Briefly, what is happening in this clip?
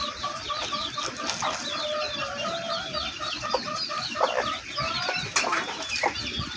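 Poultry calling in a yard: a constant chatter of short, high chirps.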